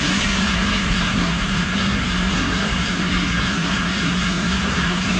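N scale model freight train rolling slowly along the layout track: a steady hum with an even hiss.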